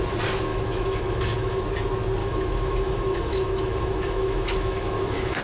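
Steady workshop hum with a few faint, scattered clicks as the thin bent wooden veneer strip is handled and checked; the hum dips just before the end.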